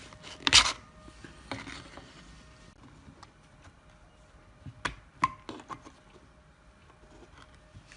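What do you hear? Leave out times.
Handling noise from a refrigerator's plastic fan-motor housing being taken apart: scattered knocks, clicks and taps of hard plastic and metal parts against a wooden table.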